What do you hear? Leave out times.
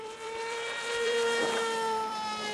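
Electric motor and propeller of a homemade RC model airplane whining in fast flight.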